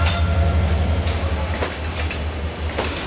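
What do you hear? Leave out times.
CFR Class 65 'Jimmy' diesel-electric locomotive, an LDE2100 re-engined by General Motors, shunting passenger coaches with a steady deep engine rumble. High wheel squeal wavers up and down throughout, with frequent clicks of wheels over rail joints.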